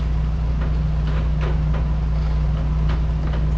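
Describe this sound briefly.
Flat-blade screwdriver clicking and scraping against an old axle seal in an ATV's front differential housing as it is pried at from different angles: a few faint, irregular ticks over a steady low hum.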